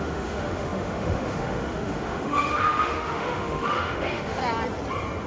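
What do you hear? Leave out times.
Busy food court background chatter and noise.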